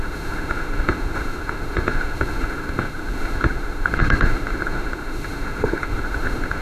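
Electric mountain bike rolling on a gravel road: tyres crunching over loose stones, with scattered ticks and rattles from the bike and a quick cluster of louder knocks about four and a half seconds in. Under it runs a steady high whine, typical of the e-bike's mid-drive motor assisting.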